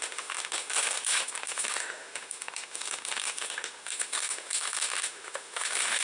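Snack bag of injeolmi-coated almonds crinkling and crackling as it is handled and opened, in a dense run of irregular crackles that thins out in the middle and picks up again near the end.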